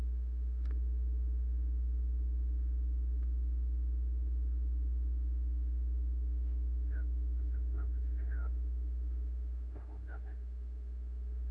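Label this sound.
electrical hum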